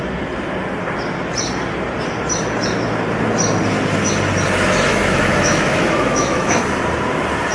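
Small birds chirping, short high chirps every second or so, over a steady hum of outdoor background noise that swells for a few seconds around the middle, like a passing vehicle.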